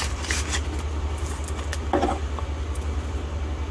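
Prop paper bills rustling and a clear plastic binder pocket crinkling as the cash is slid in and handled, with one brief knock about two seconds in. A low steady hum runs underneath.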